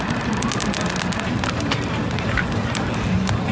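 Burning firewood crackling: scattered, irregular sharp pops and ticks, thickest about half a second in.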